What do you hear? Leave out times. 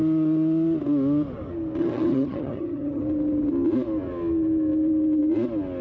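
Snowmobile engine running hard at speed, its pitch dropping and climbing again many times as the throttle is let off and opened.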